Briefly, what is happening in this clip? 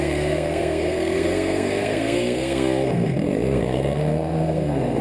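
Dirt bike engine revving hard under load as it climbs a steep rocky slope, its pitch rising and falling several times.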